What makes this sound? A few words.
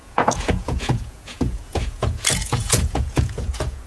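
knocking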